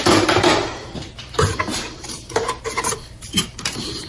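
Scattered light clicks and knocks of hand tools being handled: a quick cluster in the first second, then single clicks about once a second.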